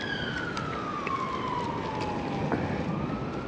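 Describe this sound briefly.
Emergency vehicle siren in a slow wail: each cycle rises quickly, holds briefly.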